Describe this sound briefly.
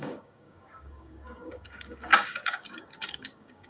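Irregular clicks and light knocks of hard plastic toy train parts being handled, moved and set down on a tabletop.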